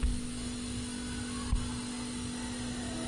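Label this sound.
hum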